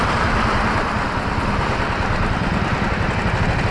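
Royal Enfield motorcycle riding at speed, its engine running steadily under a constant rumble of wind and road noise on the bike-mounted camera.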